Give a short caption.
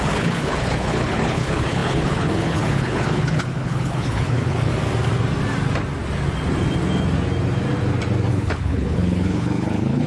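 Road traffic: a motor vehicle's engine running steadily close by, a low even hum, with a few short clinks.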